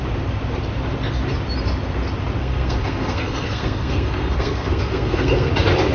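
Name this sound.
construction machinery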